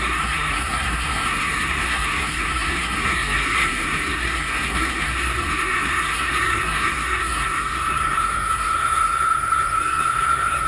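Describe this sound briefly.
Westfield race car's engine heard from the open cockpit at racing speed, its note rising and falling through the corners.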